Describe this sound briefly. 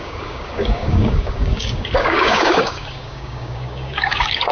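Shallow river water splashing as someone wades and handles a caught trout in it.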